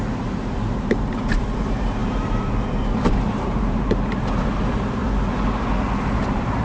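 BMW 745Li's 4.4-litre V8 idling steadily, heard from inside the cabin, with a few light clicks about one, one and a half, three and four seconds in.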